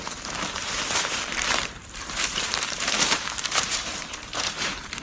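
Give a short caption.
Plastic bag of potting mix crinkling and rustling as soil is poured from it into a large pot, with a dense run of irregular crackles.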